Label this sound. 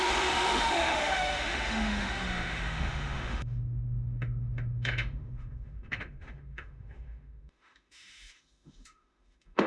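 shop vacuum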